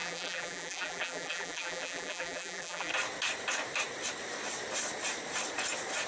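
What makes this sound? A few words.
lock nut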